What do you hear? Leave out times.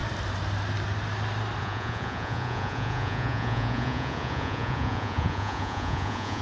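Road traffic on a wet, snowy road: a steady hiss of tyres and engines.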